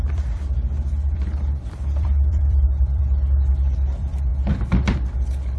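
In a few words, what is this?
cat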